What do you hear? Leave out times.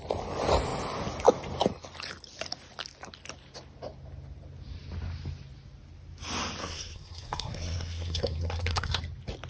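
Crunchy chewing: irregular small crackling bites close to the microphone, in two spells.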